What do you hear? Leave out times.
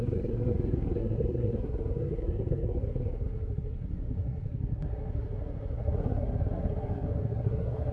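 2019 Yamaha MT-07's parallel-twin engine running through a drilled-out exhaust at low speed in traffic, its pitch rising and falling as the throttle is opened and closed.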